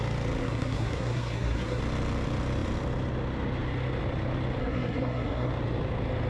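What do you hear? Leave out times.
Polaris ATV engine running under way on a dirt trail, its pitch shifting up and down with the throttle, over a steady hiss.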